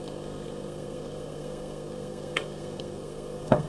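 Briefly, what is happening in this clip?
Steady hum of a vacuum pump drawing through a side-arm filter flask, with a few light clinks of glass flasks set down on a wooden table.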